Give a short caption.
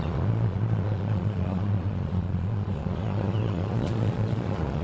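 Pickup truck's engine idling with a steady low hum as it reverses slowly with an empty boat trailer.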